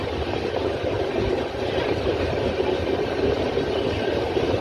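Indian Railways passenger train running, a steady rumble of the coach and wheels heard from its open doorway.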